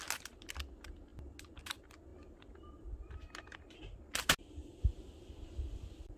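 Plastic packaging of an embroidery kit being handled: light crinkles and scattered sharp clicks and taps, with a dense crackle at the start and a louder click about four seconds in, followed by a soft rustling hiss for a couple of seconds.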